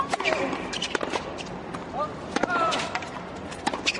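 Tennis point on a hard court: sharp pops of racquet strings striking the ball and the ball bouncing, beginning with a serve, with short squeaks of shoes between the shots.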